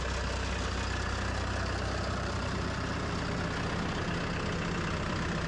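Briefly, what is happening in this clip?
The Rayco RG74T-R stump grinder's 70-horsepower Cummins diesel engine running steadily with a constant low hum.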